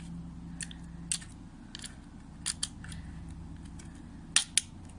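Hard plastic parts of a toy drone's wheel and wheel guard clicking and tapping as they are handled and fitted together: a few scattered sharp clicks, the loudest pair about four and a half seconds in.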